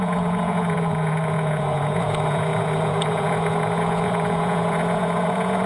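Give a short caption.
Honda CBR929RR's inline-four engine running hard at track speed, over a steady rush of wind. The engine note slowly rises and falls.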